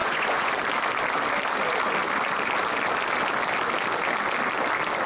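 A large crowd applauding steadily, many hands clapping at once.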